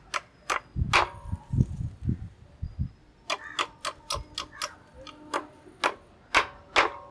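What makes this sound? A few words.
metalworking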